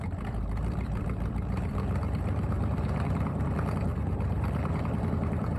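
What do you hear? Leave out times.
Ford 302 small-block V8 idling through its exhaust while still cold and warming up.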